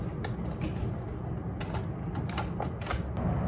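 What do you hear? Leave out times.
Light, irregular clicks and taps of fingers, plastic adhesive hooks and a picture frame against a wallpapered wall as the frame is hung.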